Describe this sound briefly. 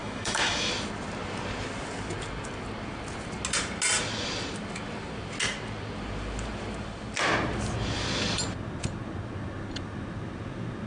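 Cigarette and lighter being handled: a scattering of sharp clicks and taps.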